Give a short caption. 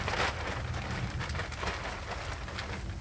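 Rustling and crinkling handling noise, irregular and on and off, as a bag of soil is handled and straw and soil are worked by hand around the base of potato plants in a straw-lined raised bed.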